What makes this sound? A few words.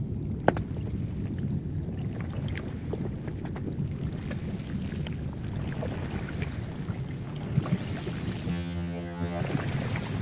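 sea ice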